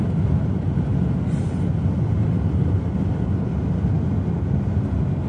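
Steady low rumble of a car travelling at speed, tyre and wind noise heard from inside the cabin.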